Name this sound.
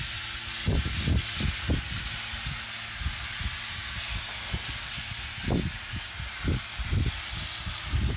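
steam locomotive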